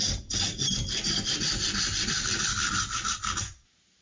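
Handsaw cutting through a piece of wood held in a vise, in quick, even strokes that stop about three and a half seconds in. A brief scrape or knock follows shortly after.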